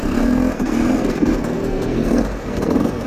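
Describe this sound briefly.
KTM enduro motorcycle engine climbing a rocky trail, revving up and down over and over as the throttle is worked, with frequent knocks and clatter from the bike over rocks.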